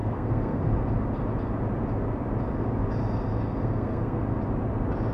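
Steady engine and tyre noise inside a Fiat Uno Economy cruising at highway speed, an even rumble with a low hum and no changes.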